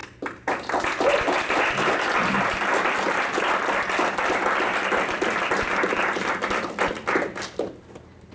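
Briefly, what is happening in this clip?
Audience applauding.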